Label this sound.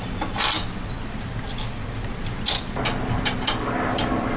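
threaded rod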